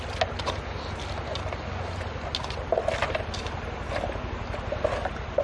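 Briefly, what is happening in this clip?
Lumps of wet clay and gravel being dropped into a wooden gold pan holding muddy water and worked by hand.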